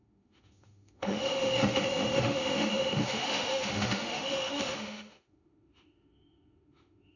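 Countertop blender running at full speed for about four seconds, blending a thick batter. It switches on abruptly about a second in and cuts off with a brief wind-down past the middle.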